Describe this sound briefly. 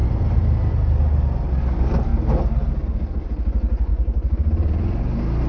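Bajaj Pulsar 125's single-cylinder engine running as the motorcycle is ridden at low speed, its pitch rising and falling with the throttle over a steady low rumble.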